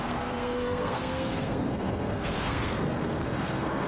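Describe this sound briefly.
Kawasaki ZX-10R sport bike's inline-four engine running under riding load, its pitch rising and falling with the throttle and dropping sharply a few times, over a steady rush of wind noise.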